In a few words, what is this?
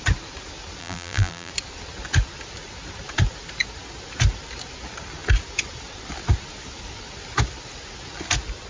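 digging tool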